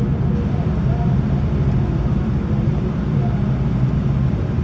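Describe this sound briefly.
Steady low outdoor rumble at a cricket ground.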